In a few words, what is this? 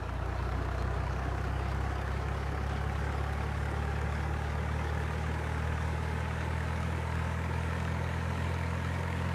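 truck engine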